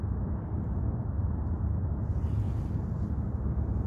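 Steady low outdoor background rumble with no distinct events, the kind of hum that distant traffic or wind on a microphone makes.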